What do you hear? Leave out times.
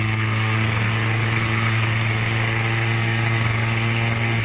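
DLE 30cc single-cylinder two-stroke gas engine of a large RC DHC-2 Beaver, heard from a camera on the plane, running steadily over a hiss of wind and propeller.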